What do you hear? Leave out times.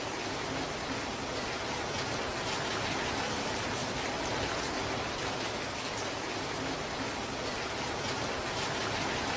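Torrential downpour: heavy rain falling steadily as an even, unbroken hiss.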